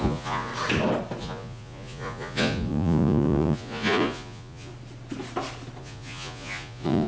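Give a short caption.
Irregular knocks, bumps and clatter of household items being handled and set down.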